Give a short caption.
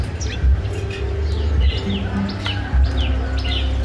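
Sparrows giving many short, quick chirps as they feed, with several dull low thumps and a low rumble underneath.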